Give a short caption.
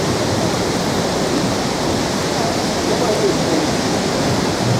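Steady outdoor background noise, an even hiss with no distinct event, around an angler standing still at the water's edge.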